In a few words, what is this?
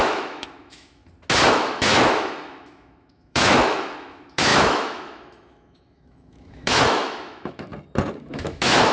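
gunshot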